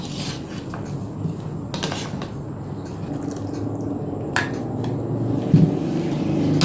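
Chickpea and potato chaat being stirred with a plastic spoon in a bowl, a soft wet squishing, with tamarind pulp poured in and a few light knocks against the bowl.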